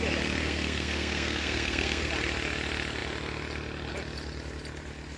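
A motor vehicle's engine running steadily, fading gradually as it moves away.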